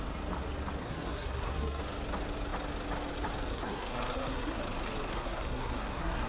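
Street background: a steady low rumble of road traffic, with faint regular ticks of footsteps on the pavement at walking pace.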